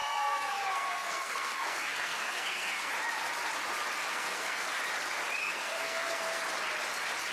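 Audience applauding steadily, with a few short whoops; a held high note fades out about one and a half seconds in.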